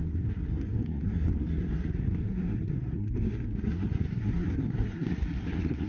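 Car driving at highway speed: a steady low rumble of road and wind noise.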